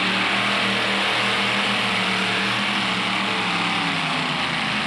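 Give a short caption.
Modified pulling tractor's engine running hard under heavy load as it drags the weight-transfer sled, a loud steady roar.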